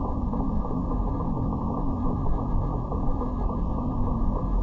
Soundscapes > Other
Random Generic Sci-Fi Ambience
Randomly decided to mess with Audacity, resulting in this. Do with it what you will.